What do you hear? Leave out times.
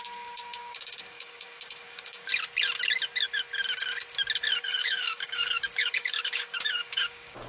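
Knife chopping cooked butternut squash on a plastic cutting board, played fast-forward: a quick run of sharp taps of the blade on the board.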